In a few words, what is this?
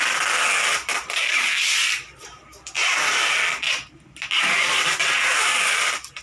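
knife scraping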